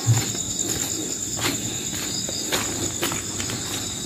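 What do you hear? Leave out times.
Night insects, crickets among them, chirring steadily in a faint high-pitched ring, with a few soft footsteps now and then on the path.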